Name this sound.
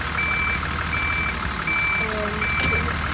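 reversing alarm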